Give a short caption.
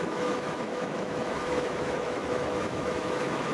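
Passenger ferry underway: a steady machinery drone with a held hum, over the rushing of the wake along the hull and wind noise.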